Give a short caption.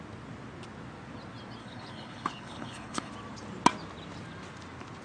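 Tennis balls struck by racquets in a doubles rally: a series of sharp pops.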